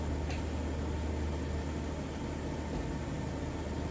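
Steady low hum and hiss of a gas stove with pots of water heating on it, with a single light click about half a second in.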